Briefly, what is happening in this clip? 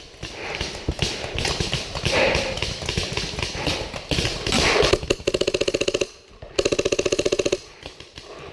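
Paintball marker firing, most likely the player's own Tippmann: sharp shots scattered throughout.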